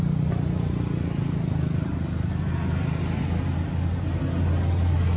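Steady drone of a motor vehicle's engine running nearby, its pitch dropping slightly about one and a half seconds in, over a constant hiss.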